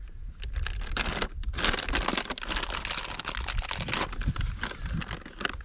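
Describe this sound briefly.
Candy wrapper crinkling as it is unwrapped by hand: a dense, irregular run of sharp crackles.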